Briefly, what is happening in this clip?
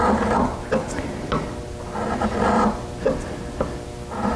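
Chisel paring wood to trim a hand-cut through dovetail joint for fit.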